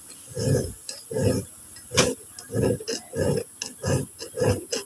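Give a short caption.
A thin hand blade scraping back and forth in the slots between the copper segments of an angle-grinder armature's commutator, cleaning out the slots.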